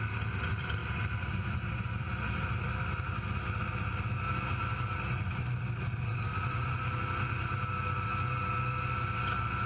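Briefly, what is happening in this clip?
Desert race car driving at speed, heard from inside its cab: the engine and drivetrain run steadily with a thin high whine on top.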